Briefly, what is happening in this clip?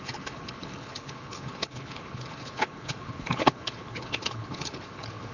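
Irregular sharp clicks and taps of small plastic parts as the tracked undercarriage of a Mofun 1026 (Bocheng BC1026) 1:24 RC excavator toy is handled and pulled apart by hand.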